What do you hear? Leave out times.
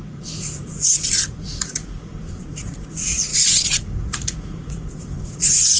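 Cardboard game backdrop cards sliding and rubbing against one another as a stack is leafed through by hand: three main swishes with a few light ticks between them.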